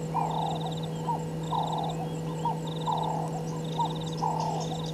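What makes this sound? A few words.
animal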